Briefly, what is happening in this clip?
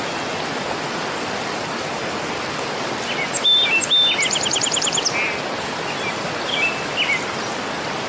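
Small birds chirping over a steady background hiss.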